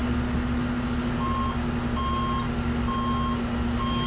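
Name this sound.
tow truck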